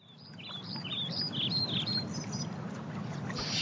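Birds chirping: a quick string of short calls sliding up and down in pitch through the first two and a half seconds. Under them runs a faint, steady low background noise.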